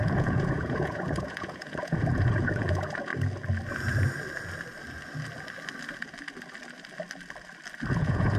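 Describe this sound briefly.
Underwater scuba breathing through a regulator.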